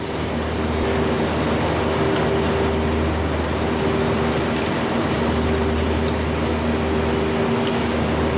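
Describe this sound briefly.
Steady hum with several low tones under a loud even hiss, the machinery background of an indoor ski hall.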